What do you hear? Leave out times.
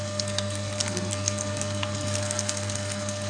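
Egg-coated chicken shami kababs shallow-frying in hot oil: a steady sizzle with small crackles and pops, over a steady low hum.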